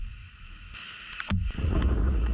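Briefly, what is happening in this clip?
Low rumble of thunder, muffled through a camera's waterproof housing.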